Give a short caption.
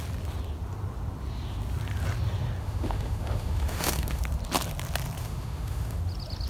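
Footsteps on a dirt and pine-needle forest floor, with scattered sharp clicks and a low rumble of wind or handling on the phone's microphone.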